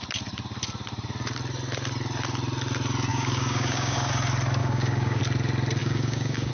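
A small motorcycle engine running at a steady pitch. It grows louder, is loudest about four to five seconds in, then fades as it passes by. Light footsteps tick along on the pavement.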